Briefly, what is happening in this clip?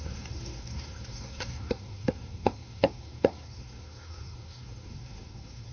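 Knife chopping on a cutting board.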